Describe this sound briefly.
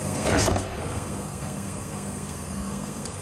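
Large mechanical stamping press running with a steady hum.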